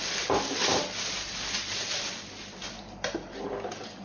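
Clear plastic bag crinkling and rustling as a battery charger is pulled out of it, with a few knocks from handling near the start.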